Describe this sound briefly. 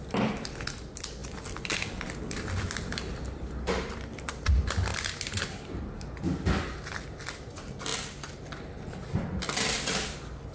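Hands handling the small parts and packaging of a solar car kit.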